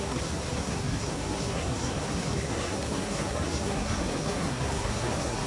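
An insect chirps steadily, a short high chirp about two to three times a second with a brief pause late on, over a low, even rumble.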